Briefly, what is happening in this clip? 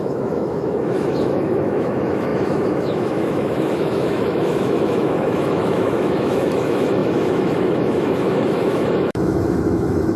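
The fire of a DIY kiln running hot during cupellation of a lead button, a loud, steady rushing noise.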